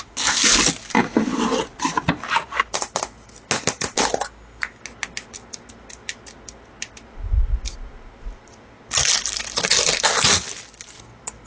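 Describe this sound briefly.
Toy packaging being opened by hand: tearing and crinkling of wrapping in several bursts, with many small sharp clicks and cracks in between.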